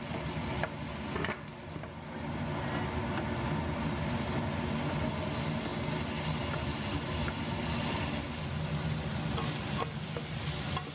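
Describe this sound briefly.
Ginger, onion, tomato and green chili sautéing in olive oil in a stainless steel pot, sizzling.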